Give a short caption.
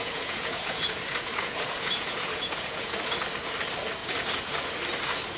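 Steady rain pattering, a dense even fall of small drops.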